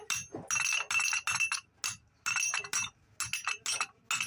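Steel rod rattling and tapping against the roller bearing in the hub of a Changfa CH40 diesel engine gear: quick clusters of metallic clinks with a ringing note, stopping and starting.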